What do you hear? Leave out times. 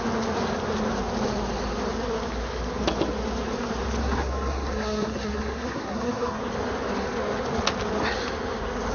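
A mass of honeybees from an opened, highly defensive ('hot') hive buzzing in a steady hum, the sound of agitated bees in the air around the hive.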